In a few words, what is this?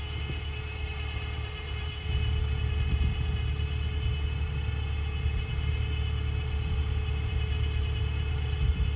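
excavator engine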